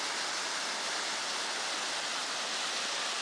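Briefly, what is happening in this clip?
River water spilling over a concrete weir and crashing into foaming whitewater below: a steady, unbroken rush of falling water.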